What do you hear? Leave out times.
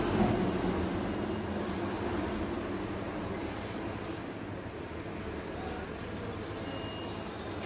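Steady low rumble of a heavy passing vehicle heard from indoors, slowly fading away.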